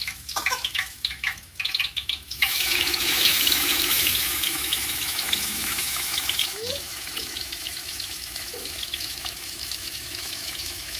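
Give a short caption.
A masala-coated fish going into hot oil in an aluminium pan.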